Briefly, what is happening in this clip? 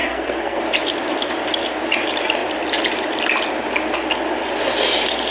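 Wet, squishy sounds of pakhala bhata (rice soaked in water) being mixed and scooped by hand on a plate, with small drips and many scattered light clicks.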